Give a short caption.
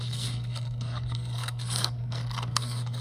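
Scissors snipping through a printed paper strip, several irregular cuts, over a steady low hum.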